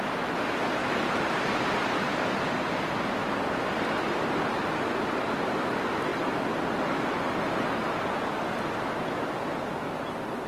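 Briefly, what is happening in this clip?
A steady rushing noise like surf.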